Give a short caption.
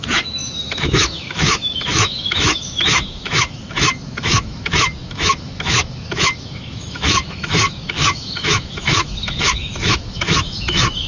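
Hand file rasping across the edge of a steel knife blade cut from a worn circular saw disc.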